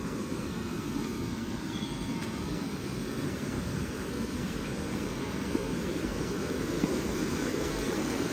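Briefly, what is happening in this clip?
A rocky mountain stream rushing over boulders.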